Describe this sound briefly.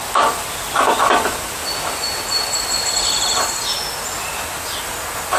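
Wrench and nuts clinking on a go-kart's front axle as a wheel is fitted, in scattered light metal clicks.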